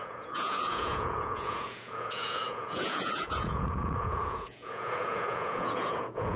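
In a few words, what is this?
breathing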